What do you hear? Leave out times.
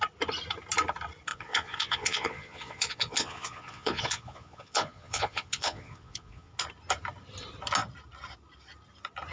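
Ratchet spanner clicking and metal tools clinking against bolts and fittings on a stationary diesel truck engine, in irregular bursts.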